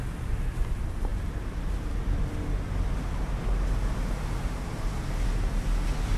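Storm wind buffeting the phone's microphone: a steady, uneven low rumble with a hiss over it.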